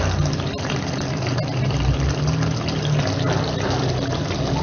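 Gongura chicken curry simmering in the pan: a steady low bubbling and sizzling, with one short click nearly four seconds in.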